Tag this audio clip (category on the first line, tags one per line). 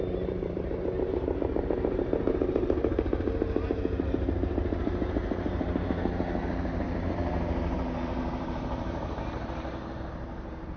Sound effects > Vehicles
aviation
flying
helicopter